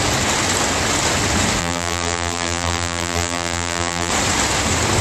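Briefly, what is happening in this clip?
Steady rain falling.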